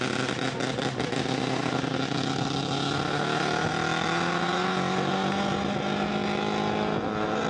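Volkswagen hatchback rally car's engine pulling away on a gravel stage, its note rising slowly and steadily, with crackling clicks in the first second or so.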